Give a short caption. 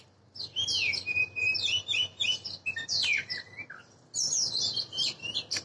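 Oriental magpie-robin singing: a long run of varied high whistled phrases and quick chirps, broken by short pauses.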